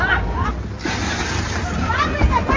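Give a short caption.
People's voices talking and calling out, with background chatter.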